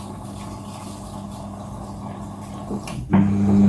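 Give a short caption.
Midea front-loading washing machine in its first rinse: water running with a steady hum.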